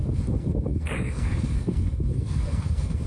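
Wind buffeting the phone's microphone: a loud, steady low rumble with no let-up.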